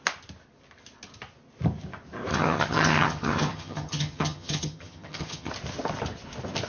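Chihuahua growling as it tugs and shakes a plush toy, starting about two seconds in, with scattered sharp clicks.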